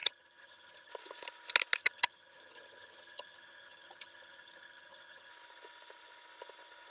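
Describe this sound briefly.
Hands handling an opened plastic drone battery and small tools: scattered clicks and taps.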